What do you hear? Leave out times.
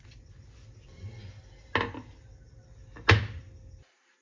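A dog barking.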